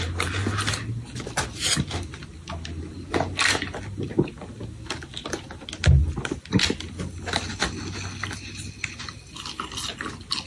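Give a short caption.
A person chewing and crunching a bacon cheeseburger and fries close to the microphone.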